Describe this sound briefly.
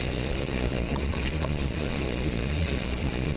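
Wind rumbling on the microphone with water rushing along the hull of a Paceship PY 26 sailboat under sail, a steady low noise.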